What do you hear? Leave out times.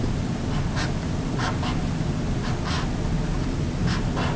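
Sharpie felt-tip marker drawing on paper: faint, irregular short scratchy strokes.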